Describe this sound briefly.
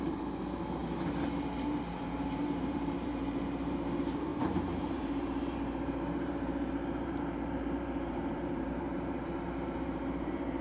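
Diesel engine of a Hyundai 140 hydraulic excavator running steadily under working load while it digs and swings soil into a tipper truck.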